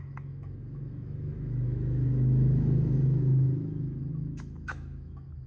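A motor vehicle's engine passing by, its drone swelling to its loudest about two to three and a half seconds in and then fading, with a few sharp clicks near the start and near the end.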